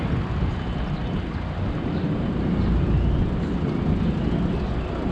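City street traffic: a steady low rumble of vehicles at a busy intersection, with no single event standing out.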